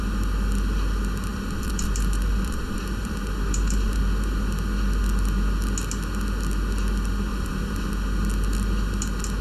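Steady background hiss and low mains hum from a home recording setup, with a few faint mouse clicks spread through.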